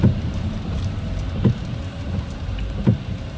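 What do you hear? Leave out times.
Car cabin on a wet road: steady low road and engine rumble, with the windshield wipers sweeping and scattered sharp ticks of rain and wiper strokes.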